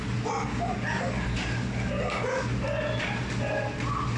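Puppy whimpering and yipping in many short cries, over a steady low hum.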